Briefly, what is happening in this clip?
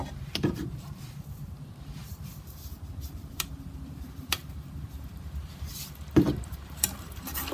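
Chopsticks stirring and turning chicken drumsticks in sauce in an electric skillet, with irregular clicks and taps against the pan and meat over a soft sizzle of the cooking sauce.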